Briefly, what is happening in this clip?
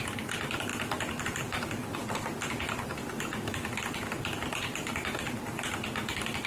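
Continuous fast typing on a custom mechanical keyboard with lubed and filmed Tealios v1 linear switches, a brass plate, an acrylic tray-mount case and PBT keycaps: a dense, unbroken run of keystrokes with no pauses. A faint steady hum lies underneath.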